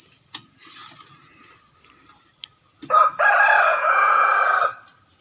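A rooster crows once, a call of nearly two seconds starting about halfway through, over a steady high chirring of crickets.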